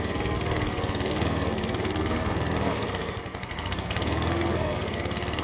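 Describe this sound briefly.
Honda HR173 petrol rotary lawnmower running at a steady speed while cutting thick, overgrown spring grass.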